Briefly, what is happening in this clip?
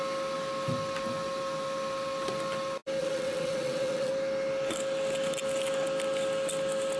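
Stick-welding arc from a 7018 low-hydrogen electrode crackling and hissing steadily as it burns along an open root pass, with a steady hum underneath.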